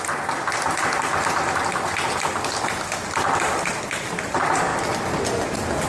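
Scattered clapping and crowd chatter from an audience, with a couple of louder swells of applause about three and a half and four and a half seconds in.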